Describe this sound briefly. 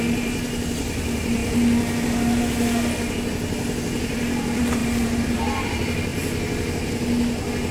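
An engine running steadily with an even drone.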